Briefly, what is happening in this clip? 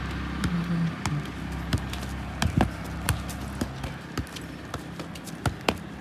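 A football juggled on the feet.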